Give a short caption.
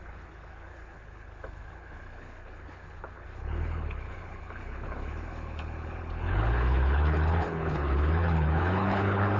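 Off-road 4x4's engine running.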